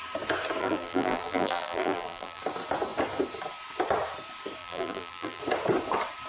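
Hands fitting plastic parts and a bracket into a Honda Super Cub C125's battery compartment: an irregular run of small clicks, knocks and rattles.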